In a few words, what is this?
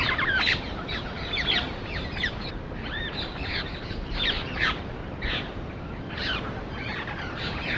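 birds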